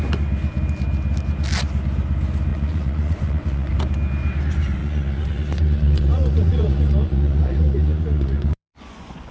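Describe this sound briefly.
Motorcycle engine idling steadily, with faint distant voices over it.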